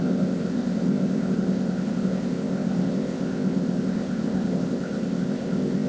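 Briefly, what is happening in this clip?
Steady low hum with a faint higher tone above it: indoor room tone.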